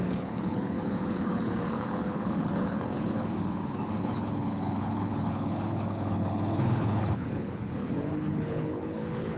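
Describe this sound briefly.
Engines of off-road side-by-sides and ATVs running and revving, their pitch rising and falling, with the engine sound changing abruptly several times.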